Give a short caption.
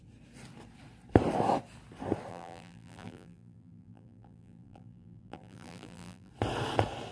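Embroidery thread being pulled through fabric stretched in a hoop.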